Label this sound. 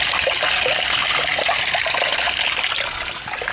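waterfall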